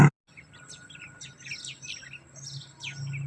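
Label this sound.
drone and birds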